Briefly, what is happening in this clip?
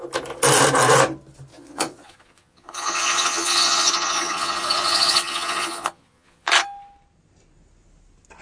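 A hacksaw cutting through a brass rod clamped in a vise.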